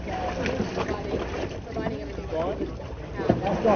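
Water sloshing and churning as a captured manatee thrashes beside people wading at a boat's side, with indistinct voices of the people in the water.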